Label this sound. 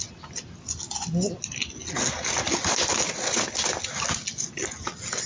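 chewing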